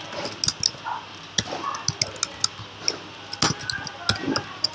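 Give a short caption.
Computer keyboard being typed on: faint, irregular key clicks.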